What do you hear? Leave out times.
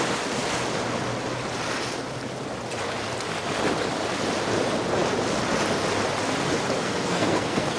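Surf breaking and wind on the microphone.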